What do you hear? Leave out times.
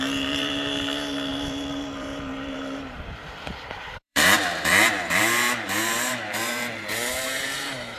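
Tuned scooter engine revving hard during skids and circles on loose dust.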